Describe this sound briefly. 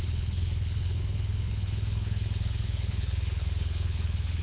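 BMW R1200GS Adventure's liquid-cooled 1170 cc flat-twin (boxer) engine idling steadily.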